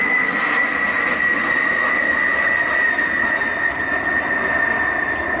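Eight turbofan jet engines of a Boeing B-52 Stratofortress flying past and away: a loud, steady jet roar with a high whine that slowly falls in pitch as the bomber recedes.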